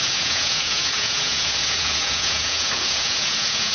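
Onion and tomato wedges frying in oil in a skillet, a steady sizzle.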